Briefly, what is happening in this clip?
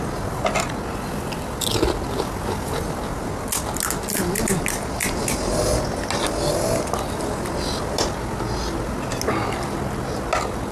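Chewing and crunching of crisp pani puri shells: scattered sharp crunches.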